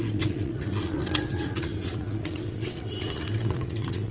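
Scissors snipping dry, brittle Indian almond leaves: a quick, irregular run of crisp cuts and crackles, several a second. A steady low hum runs underneath.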